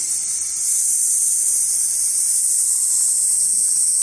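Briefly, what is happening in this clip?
Richpeace large-format automatic sewing machine running as its gantry head stitches a leather panel held in its clamped frame, heard as a steady high-pitched hiss over a faint mechanical hum.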